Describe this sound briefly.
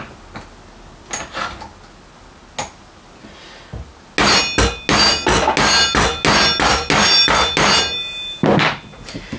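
Hammer blows on steel, trying to drive a seized bearing out of a Look Keo 2 Max pedal body; each strike clangs and rings. A couple of blows come first.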